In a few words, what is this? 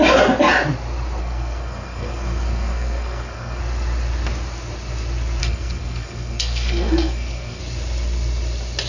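frying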